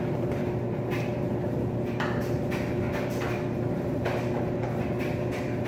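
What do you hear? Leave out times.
Coin-op laundry machines running with a steady hum, dotted with irregular light clicks and knocks.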